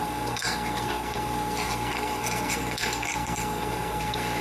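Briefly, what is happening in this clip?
Scattered light clicks and taps of a metal workpiece and spring clamps being handled and set into a milling fixture in a vise, over a faint steady tone.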